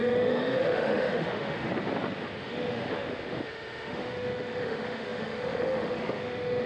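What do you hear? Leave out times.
BMW F800GS parallel-twin motorcycle engine running as the bike rides along a soft sandy track, heard from the rider's helmet.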